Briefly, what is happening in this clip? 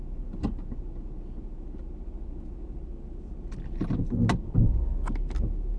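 Car engine running steadily at low speed as the car pulls into a parking space and stops, heard from inside the cabin.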